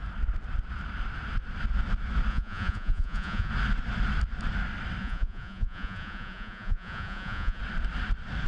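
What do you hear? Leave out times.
Wind buffeting an action-camera microphone together with the rush and crunch of a rider carving down through powder snow.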